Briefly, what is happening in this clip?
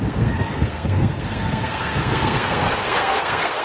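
A Boeing 787's twin turbofan engines at takeoff thrust as the airliner rolls, lifts off and passes.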